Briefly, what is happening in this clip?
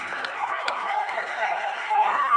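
Football crowd and sideline yelling and cheering during a play, many voices shouting over one another.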